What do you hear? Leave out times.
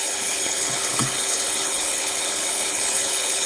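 Hand-held blow dryer running steadily, heating a vinyl skin so it shrinks down onto a curved phone.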